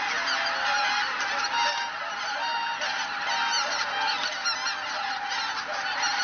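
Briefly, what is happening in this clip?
A huge flock of wild geese honking, a dense, unbroken chorus of many overlapping calls from birds flying up and circling over their roosting lake.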